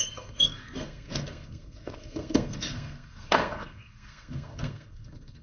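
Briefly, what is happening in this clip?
Metal breaker panel cover being unscrewed with a screwdriver and handled: irregular knocks, clicks and clanks.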